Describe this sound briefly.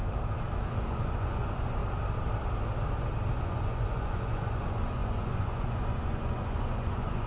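Steady, low drone of a Peterbilt semi-truck's diesel engine, heard from inside the cab as the truck drives slowly.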